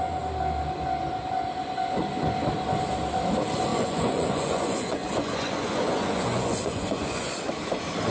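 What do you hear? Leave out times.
JR KiHa 40-series diesel railcar passing close by. A steady whine and low engine hum come first.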